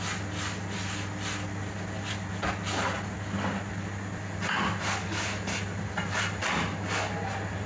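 Off-screen kitchen handling sounds: light taps, then three louder knocks about two seconds apart with smaller clatters between, over a steady low hum.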